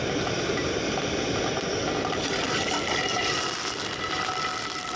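Garlic sizzling in olive oil in a frying pan over a hissing camp-stove gas burner. From about two seconds in the crackling grows denser, with clicks and scrapes of a wooden spatula stirring in the pan.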